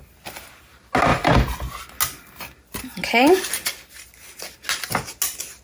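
Plates of a manual die-cutting machine being handled as the die-cut sandwich comes apart: a short run of knocks and clatters about a second in, and a few sharp clicks near the end.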